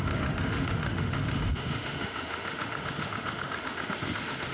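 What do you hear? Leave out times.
Single-cylinder diesel engines of Kubota RT120 power tillers (two-wheel tractors) running with a fast, steady putt as they pull loaded trailers.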